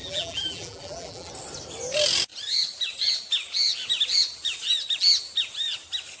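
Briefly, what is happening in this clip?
Birds chirping and calling, the soundscape changing abruptly several times.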